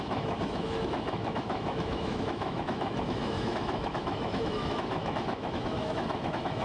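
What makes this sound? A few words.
crossing bell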